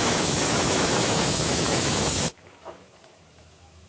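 Loud steady hiss of steam from a pot cooking on the stove, cutting off abruptly about two and a half seconds in, leaving a quiet background with a few faint ticks.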